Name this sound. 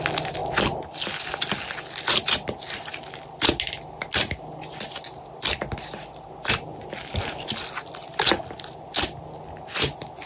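slime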